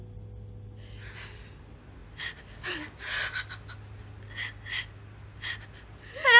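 A girl crying: shaky gasping breaths and sniffles, breaking into a loud, wavering sob near the end.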